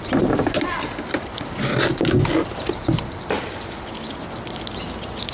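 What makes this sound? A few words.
squirrel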